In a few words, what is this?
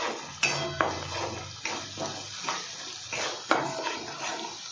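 spatula on pan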